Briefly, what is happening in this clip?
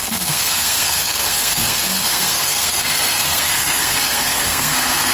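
Tofu braising in spicy chili-garlic sauce in a frying pan, with a steady sizzle of the bubbling sauce.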